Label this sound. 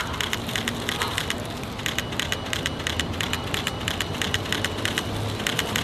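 camera shutter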